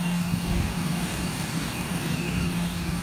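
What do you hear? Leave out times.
Embraer ERJ-135LR regional jet's twin Rolls-Royce AE 3007 turbofans running at low taxi power: a steady high whine over a rushing hiss and a low hum.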